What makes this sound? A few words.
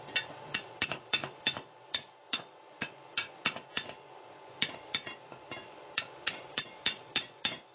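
hammer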